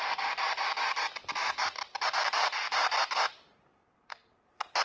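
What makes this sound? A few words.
radio static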